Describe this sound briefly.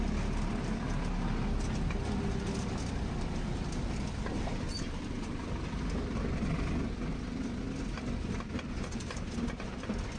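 Tractor diesel engine running steadily.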